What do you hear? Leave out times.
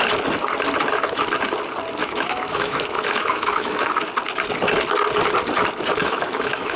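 Mountain bike rolling over a rough forest track: a continuous rattling clatter of tyres and frame, with a few louder jolts.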